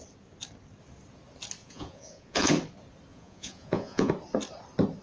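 Slime being kneaded and squeezed by hand in a plastic tub, making short sticky clicks and pops, with one louder squelch about two and a half seconds in and quicker clicks near the end.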